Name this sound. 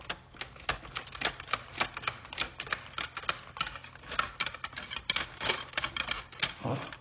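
mandoline slicer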